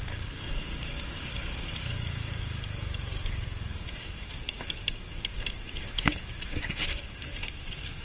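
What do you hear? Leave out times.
Small motor scooter running at low speed along a dirt road.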